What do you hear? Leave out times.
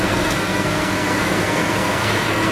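1951 Chevrolet 3100 pickup's Thriftmaster straight-six engine running steadily on the road, heard from inside the cab together with road noise, its note rising and falling a little with speed.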